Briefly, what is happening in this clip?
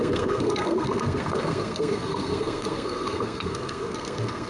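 Scuba diver's breathing heard underwater through the camera housing.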